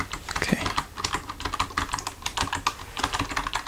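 Typing on a computer keyboard: a steady, uneven run of key clicks in quick succession.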